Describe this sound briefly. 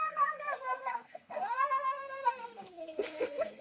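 A cat yowling: a short call.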